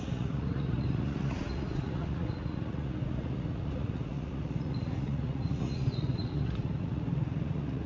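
Steady low rumble of motor traffic, with no clear animal call.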